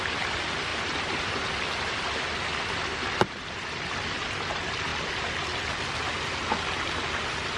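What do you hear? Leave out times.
Steady rush of splashing water in a shallow tank crammed with baby catfish, the fry churning the surface and water running in from an inlet pipe.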